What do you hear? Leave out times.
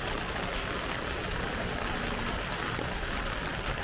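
Heavy rain falling steadily on pavement and surfaces. A few sharper taps stand out above the hiss now and then.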